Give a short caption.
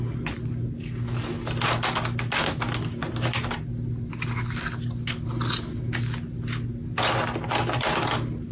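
Small plastic bags of resin diamond-painting drills being picked up and shuffled by hand: crinkling plastic and the little drills inside rattling, in irregular clusters of clicks. A low steady hum runs underneath.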